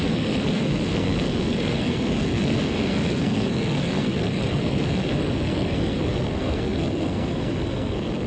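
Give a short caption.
BMW 135i's turbocharged inline-six running under load at track speed, with wind and tyre noise, held to moderate revs by short-shifting because of overheating.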